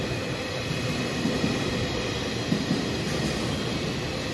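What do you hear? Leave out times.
A long container freight train of flat wagons loaded with JR containers passing steadily alongside the platform, its wheels running on the rails in a continuous, unbroken noise.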